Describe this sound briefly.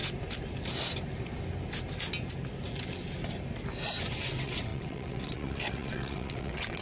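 Knife cutting through a cucumber held in the hand, a sharp click at each cut as chunks drop into a metal bowl, over a steady low rumble.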